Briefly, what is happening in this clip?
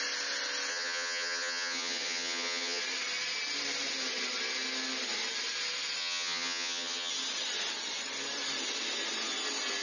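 Handheld angle grinder cutting into a sheet-steel control panel, its abrasive disc screaming against the metal as it opens a cut-out for a relay.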